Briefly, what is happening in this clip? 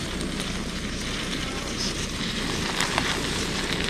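Small gas canister stove burning with a steady low roar under an aluminium mess tin of stir-fry, with a few light clicks of a metal spoon against the tin.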